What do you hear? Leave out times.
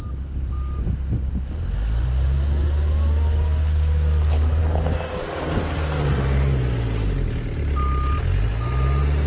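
Yanmar B55W-2 wheeled excavator's diesel engine running loudly as the machine drives and turns, its speed rising and falling several times. A travel alarm beeps steadily.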